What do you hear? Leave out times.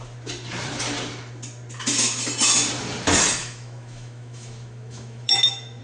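Kitchenware being handled at the stove: a metal pot, its lid and cans clatter and clink on and off, with a few sharp metallic clicks.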